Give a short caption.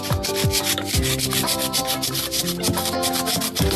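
Snap-off utility knife blade cutting through a styrofoam block, a rapid scratchy crunching as the blade is drawn along a curved line.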